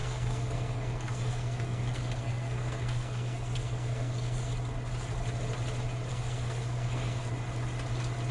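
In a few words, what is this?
electric motor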